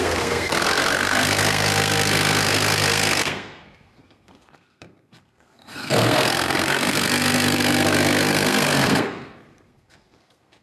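Power driver driving screws to fasten a lumber rack bracket to the wall, in two runs of about three seconds each. The first gets louder about a second in; both wind down and stop.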